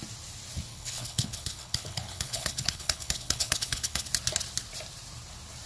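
Plastic shaker canister of supplement powder being shaken over a plastic cup of superworms to dust them: a quick, quiet run of light clicks, about seven a second, starting about a second in and stopping about five seconds in.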